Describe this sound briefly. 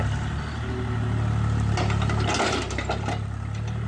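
Hitachi EX30 mini excavator's diesel engine running steadily as it digs dirt.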